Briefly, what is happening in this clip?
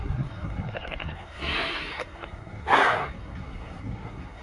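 Sheep bleating a few times, heard over wind rumbling on the microphone.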